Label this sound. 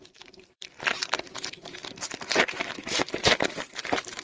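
card pack wrapper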